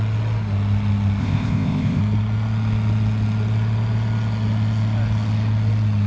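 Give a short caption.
Pulling tractor's engine running steadily.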